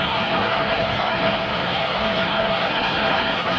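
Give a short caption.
Home-movie film projector running: a steady mechanical whirr with a constant hum tone.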